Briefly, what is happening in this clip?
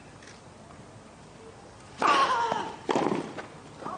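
A tennis rally on a grass court: after a quiet pause.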